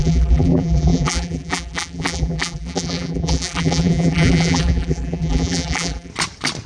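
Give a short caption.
Pneumatic coil roofing nailer firing nails through asphalt shingles, a sharp crack with each nail. The nails come in two runs.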